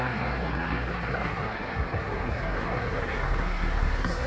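Audi S4's supercharged 3.0-litre V6 idling steadily through a freshly fitted open cone-filter cold-air intake.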